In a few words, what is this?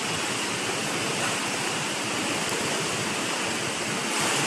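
rushing water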